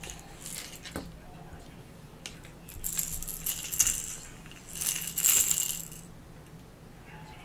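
A Trophy Cat Kitty Call catfish rattle rattling in two short bursts as it is handled on the line, with a click and faint handling noise between.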